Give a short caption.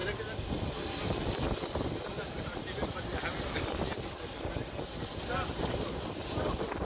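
Outdoor crowd noise.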